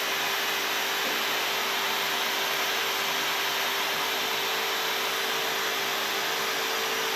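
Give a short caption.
CNC router spindle running with a steady whine as its bit carves letters into a white-faced board, over the rush of a dust-extraction vacuum drawing through a hose at the spindle.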